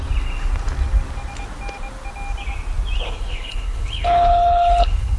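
Yaesu FT-65 handheld transceiver sending a DTMF keypad tone near the end, a steady two-pitch beep of just under a second for the digit 2. It is the command for a Byonics PicCon hidden-transmitter controller to switch off its remote transmitter.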